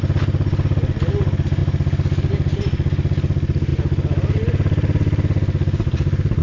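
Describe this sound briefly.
An engine running steadily at idle, a fast even throb that does not change pitch.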